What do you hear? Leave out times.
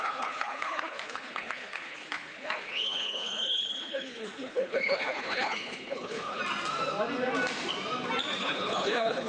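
Badminton rallies: rackets striking the shuttlecock again and again, with players' feet on the court, over crowd voices in a large hall.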